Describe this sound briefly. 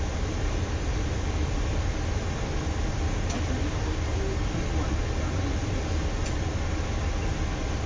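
Steady rumble and hiss on a Boeing 737-800 flight deck on the ground, with the engines at idle and the air conditioning running. A few faint clicks come through now and then.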